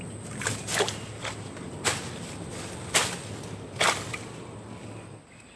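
A wooden stick or stake being jabbed and worked through grass and brush in shallow water, giving about five sharp swishing knocks a second or so apart.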